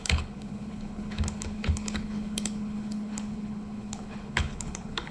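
Irregular, scattered clicks of a computer keyboard and mouse being worked, over a steady low hum.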